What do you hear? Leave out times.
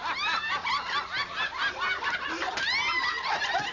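A roomful of people laughing hard together, many voices overlapping, with high-pitched peals of laughter.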